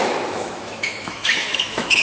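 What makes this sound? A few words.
tennis ball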